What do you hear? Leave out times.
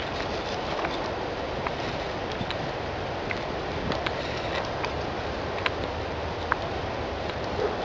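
Light, scattered clicks and taps of dry wooden sticks knocking together as they are lashed to a table frame with cord, over a steady outdoor background hiss.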